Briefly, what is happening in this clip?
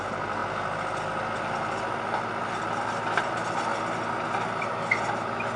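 Farm tractor's engine running steadily under load as it pulls a multi-tine ripper through a field, with a steady whine and scattered sharp clicks and knocks.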